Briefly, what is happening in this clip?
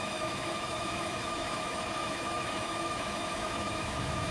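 NAVCO railside railcar shaker vibrating a hopper railcar to unload it.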